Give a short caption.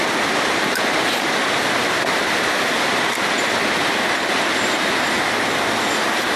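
Steady wind-like rushing noise.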